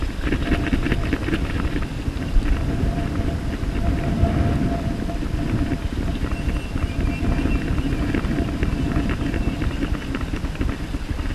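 Steady low rumble of river current and wind on the microphone, with bursts of fast clicking about half a second in and again near the end.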